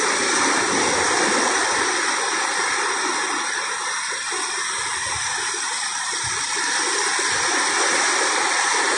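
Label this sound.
ocean waves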